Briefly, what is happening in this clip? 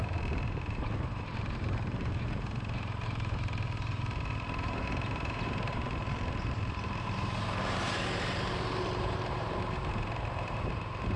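Steady engine hum and road noise from a moving vehicle.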